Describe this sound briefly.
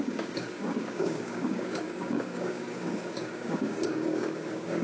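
Vitamix high-speed blender crushing frozen pineapple chunks while the tamper pushes them into the blades.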